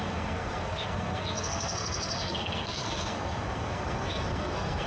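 Small songbirds chirping, with a rapid high trill that steps down in pitch about two seconds in and another trill near the end, over steady outdoor background noise.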